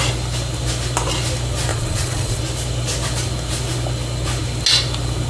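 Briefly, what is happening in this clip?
Ladle knocking against the side of an aluminium pot while chunks of squash are stirred.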